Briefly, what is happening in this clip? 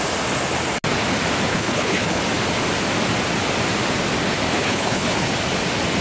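Waterfall rushing over rocks.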